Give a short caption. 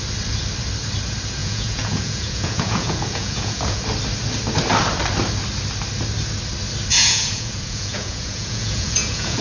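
Dry rice being scooped out of a woven plastic sack into a metal pan, heard as a few short rustling spells over a steady hiss.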